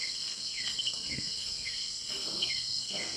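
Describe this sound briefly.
Night insect chorus.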